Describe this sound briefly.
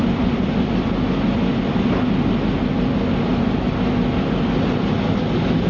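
Ex-Santa Fe GP7 diesel-electric locomotive running close by with a steady drone as the train rolls slowly.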